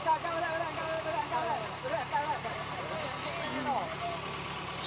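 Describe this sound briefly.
Diesel engine of heavy machinery idling steadily, with several men's voices calling out over it.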